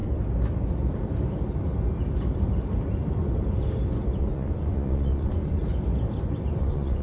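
Outdoor ambience: small birds chirping now and then over a steady low background rumble.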